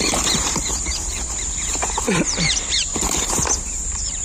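Outdoor birds chirping repeatedly in short high calls over a steady high hiss, with one lower animal call falling in pitch about two seconds in.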